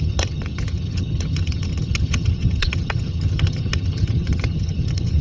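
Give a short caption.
Brush-pile campfire of dry branches burning, crackling with irregular sharp pops and snaps, a few of them louder, over a steady low rush.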